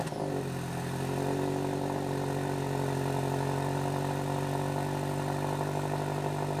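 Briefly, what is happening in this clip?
Cold start of a 2017 Subaru BRZ's 2.0-litre flat-four through a Corsa cat-back exhaust.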